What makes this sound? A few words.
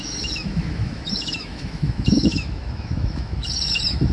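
bird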